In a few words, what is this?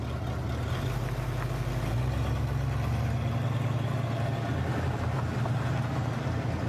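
truck engine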